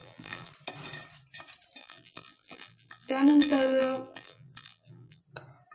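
A wooden spatula scrapes and taps against a non-stick pan, sweeping roasted mustard seeds out of it, in a run of short scrapes and clicks. A little past the middle, a loud steady tone sounds for about a second, and a few faint taps follow.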